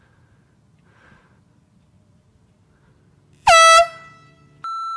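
A handheld canned air horn sounds one short, very loud blast, its pitch dropping at the onset before it settles and fades. It is followed by two shorter, quieter, higher-pitched steady beeps.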